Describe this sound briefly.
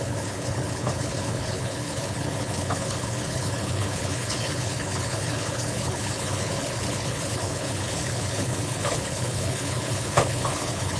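Tofu pan-frying in oil in a frying pan on a gas stove, a steady sizzle over a constant hum.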